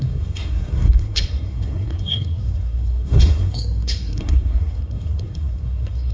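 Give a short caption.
Small aviary finches feeding at a wooden seed tray.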